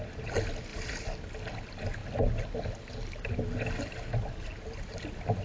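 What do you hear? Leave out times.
Water slapping and splashing against a kayak's hull as it moves through choppy water. Irregular louder splashes come through.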